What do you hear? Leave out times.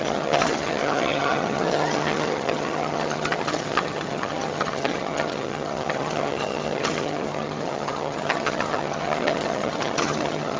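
Indistinct voices of several people talking at once in a large hall, with scattered small clicks and knocks.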